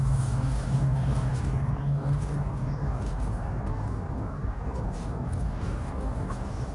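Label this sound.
leaves rustling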